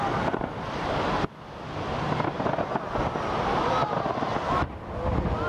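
Aerial fireworks shells bursting and crackling in quick succession, a dense continuous racket that drops away abruptly about one and a half seconds in and again near five seconds before building back up.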